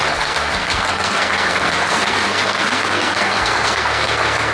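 A crowd of people clapping steadily. A low steady hum comes in about three and a half seconds in.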